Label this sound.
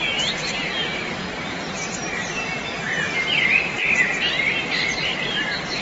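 bird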